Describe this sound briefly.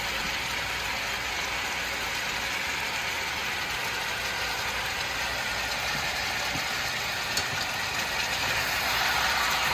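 Turkey necks sizzling steadily as they sear in hot oil in a large pan over a high burner.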